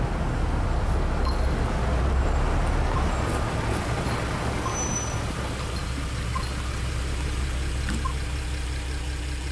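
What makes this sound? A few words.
car engine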